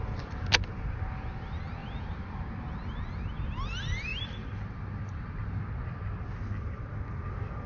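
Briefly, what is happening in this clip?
Wind rumbling on the microphone of a camera worn outdoors, with scattered bird calls over it.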